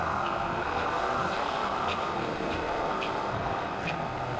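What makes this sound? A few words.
bird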